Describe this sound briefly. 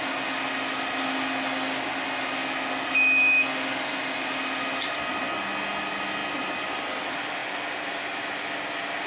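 A 3D printer running: a steady whine and hum of stepper motors and fans as the print head moves.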